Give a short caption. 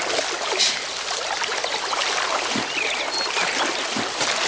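Water splashing and sloshing as a brown bear cub bounds through a shallow river, a dense run of splashes.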